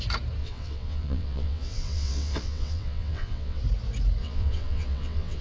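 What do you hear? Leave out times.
A steady low rumble with a few sharp clicks scattered through it, about four in all, as a metal ground-cable lug is handled and set against its bolt-on ground point.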